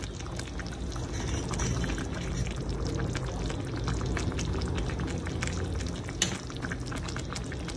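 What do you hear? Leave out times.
Coconut-milk lamb curry simmering in a pan, a steady bubbling and fine crackling of the thick sauce.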